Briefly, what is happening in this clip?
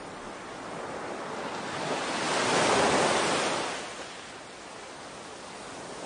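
Small waves breaking and washing up a sandy beach.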